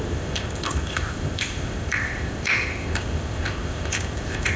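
Two people chewing jelly beans with their mouths partly open: soft, wet mouth clicks and smacks, scattered a few to the second.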